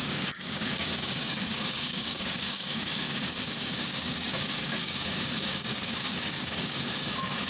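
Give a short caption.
Chicken pieces frying in desi ghee in a steel pot, a steady sizzle, while a wooden spatula stirs them through the masala; this is the bhuna stage where the ghee starts to separate from the masala.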